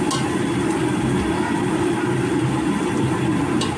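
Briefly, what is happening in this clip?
Contents of a large aluminium cooking pot bubbling steadily on the burner, with a few sharp clinks of a steel ladle against the pot.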